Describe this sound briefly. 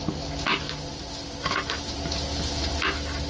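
Paring knife cutting apple on a plastic cutting board.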